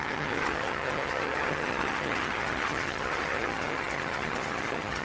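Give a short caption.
Audience applauding.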